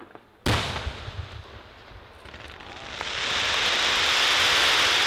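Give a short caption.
Fireworks display.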